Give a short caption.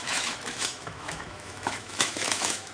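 Plastic wrap and cardboard packaging of trading-card boxes crinkling, tearing and tapping as they are handled and opened, in irregular sharp crackles and snaps.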